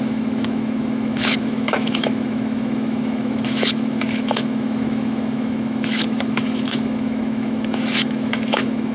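Cardstock Pokémon code cards being handled and swapped in the hands one after another: short papery snaps and slides every second or two, over a steady low hum.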